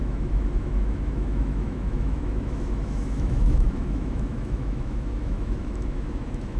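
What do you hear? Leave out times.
A car driving, heard from inside the cabin: a steady low rumble of engine and tyres on the road, with a few brief louder bumps.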